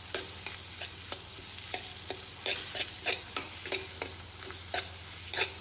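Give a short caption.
A metal spoon stirs and scrapes mashed jackfruit seeds and onions around a black iron kadai, clicking often against the pan over a steady sizzle of frying.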